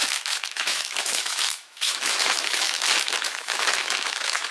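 Plastic packaging bag crinkling and rustling as it is handled and opened to take out clothing, with a brief pause about two seconds in.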